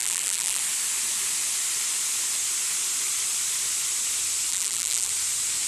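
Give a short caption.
Fountain water jets spraying and falling back, a loud steady hiss heard close up from among the jets.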